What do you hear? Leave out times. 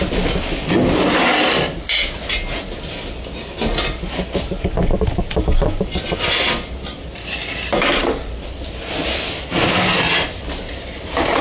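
Oak strips being handled and slid across a table saw's metal top and a wooden crosscut sled.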